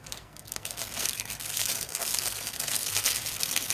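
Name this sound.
packaging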